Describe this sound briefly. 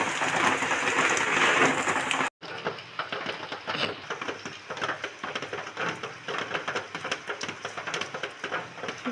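Torrential rain falling on a paved courtyard and foliage, a dense steady hiss.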